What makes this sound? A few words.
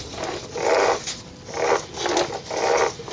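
chainsaw gears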